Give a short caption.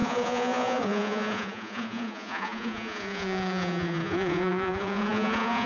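Rally car engines at full throttle. First a Citroën Saxo rally car revs up steadily through the gears.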